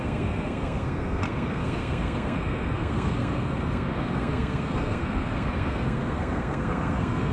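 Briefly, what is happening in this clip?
Steady rush of water pouring out of a concrete spillway culvert into the pool below, with wind buffeting the microphone.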